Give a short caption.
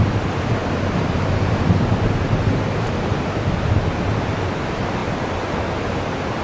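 Steady rushing of river water.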